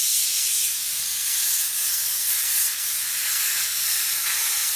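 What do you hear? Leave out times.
JNR Class C56 steam locomotive No. 160 drawing slowly closer, hissing steam from its open cylinder drain cocks.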